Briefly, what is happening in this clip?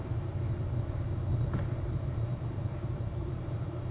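A steady low rumble with a faint hum.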